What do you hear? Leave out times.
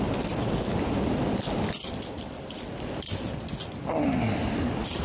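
Light jingling rattle of a lipless crankbait and its treble hooks shaken in the hand, with scattered small clicks.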